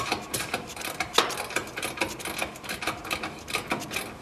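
Rapid, irregular metal clicks and ticks of a tool turning the service valve stems open on a new air-conditioner condensing unit, with one sharper click about one and a half seconds in.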